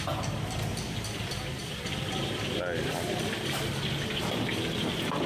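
Chả giò Triều Châu (Teochew spring rolls) deep-frying in a wok of hot oil, a steady sizzling hiss.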